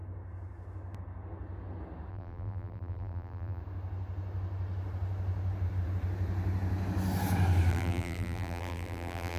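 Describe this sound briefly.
A GO Transit MP40 diesel locomotive passes at about 125 km/h hauling a bilevel express train.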